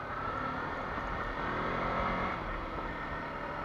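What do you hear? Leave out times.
Kawasaki Versys-X 300 parallel-twin motorcycle engine running at a steady, low road speed.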